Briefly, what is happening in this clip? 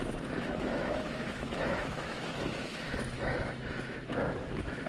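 Full-suspension enduro mountain bike riding fast down a rough forest trail, its tyres and frame clattering and knocking over rocks and roots, with wind buffeting the camera's microphone.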